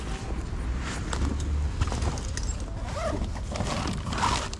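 Handling noise from an insulated food-delivery bag being opened and packed: irregular rustling, clicks and knocks over a low rumble.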